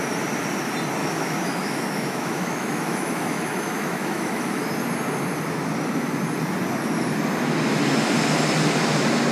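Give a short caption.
Steady loud noise of coal-handling conveyor machinery running in a power plant's bunker bay.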